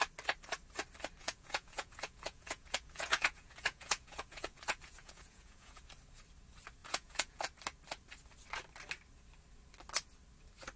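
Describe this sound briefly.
A deck of tarot cards being shuffled by hand.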